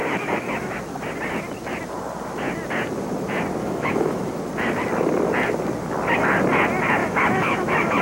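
Ducks quacking on a pond, many short overlapping calls that grow busier and louder about halfway through.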